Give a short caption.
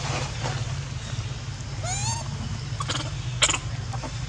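Outdoor ambience: a steady low hum under several sharp clicks and cracks.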